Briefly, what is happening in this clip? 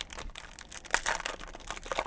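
Foil wrapper of a baseball card pack being torn open and crinkled in the hands.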